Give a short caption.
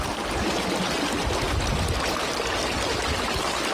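Oak Creek's water rushing and splashing over rocks in a steady wash, with low rumbles of wind on the microphone now and then.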